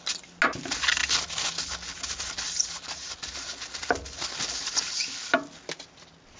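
Hand-work handling noise: scraping and rustling full of small clicks, with a sharp knock about half a second in and two softer knocks later. It stops about six seconds in.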